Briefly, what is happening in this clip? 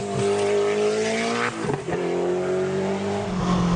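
Peugeot 205 T16 Group B rally car's turbocharged four-cylinder engine at full throttle.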